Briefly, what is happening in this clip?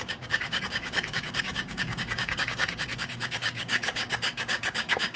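Knife scraping a stick of fatwood (resin-rich pine) to shave off fine dust and curls.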